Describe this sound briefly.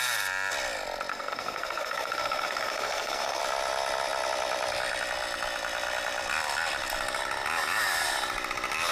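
Small top-handle chainsaw cutting through palo verde limbs.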